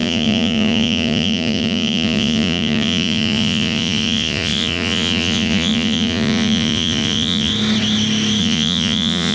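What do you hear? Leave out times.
Modified pro-stock diesel pulling tractor running flat out under load against the sled.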